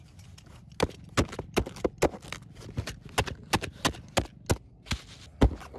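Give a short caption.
Unpacking a cardboard carton by hand: plastic wrap crinkling, cardboard scraping and foam packing sheets rustling.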